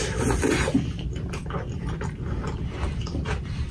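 Close-up eating sounds: pasta slurped into the mouth in the first second, then soft chewing and small wet smacks and clicks.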